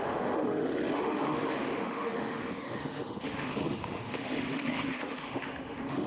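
A Trifox 29-inch hardtail mountain bike being ridden: steady rush of tyre rolling noise and wind on the microphone, with short knocks and rattles of the bike over bumps from about three and a half seconds in.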